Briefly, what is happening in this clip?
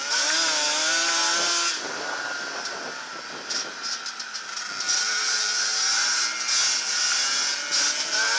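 Yamaha Banshee's two-stroke twin engine racing, revving up in long stretches and backing off between them in a repeating lap cycle, with heavy wind rush over the microphone at speed.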